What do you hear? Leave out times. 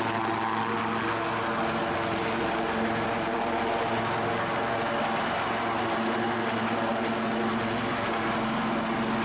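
AgustaWestland AW159 Wildcat helicopters in flight: a steady, loud rotor and twin-turbine engine sound with a constant low hum, some of its tones drifting slowly in pitch as the helicopters move.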